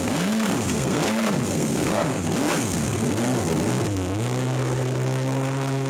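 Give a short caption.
Yamaha SuperJet stand-up jet ski's two-stroke engine running hard across open water, its pitch rising and falling.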